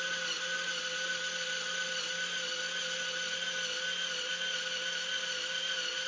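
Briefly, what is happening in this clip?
Lego Technic model of a Napier Deltic engine, with 42 cylinders, three crankshafts and geared drive, running under a Lego electric motor: a steady whine from the motor and gearing over the whir of the plastic pistons and cranks.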